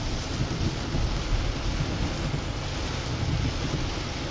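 Torrential rain hitting the roof and windshield of a moving car, heard from inside the cabin as a steady, even noise over the low rumble of the car on a wet road.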